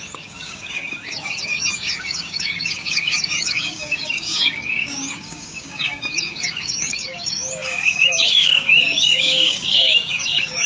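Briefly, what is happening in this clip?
Many small birds chirping and twittering together in a dense, continuous chorus of short high notes.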